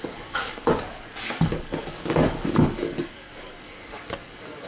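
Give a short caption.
Cardboard shipping box being handled and emptied.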